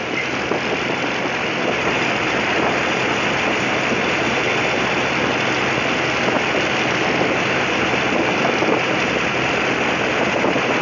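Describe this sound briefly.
Tractor engine running steadily while the tractor is driven along: a low steady hum under a loud, even rushing noise.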